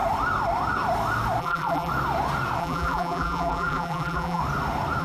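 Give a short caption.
Fire engine siren yelping.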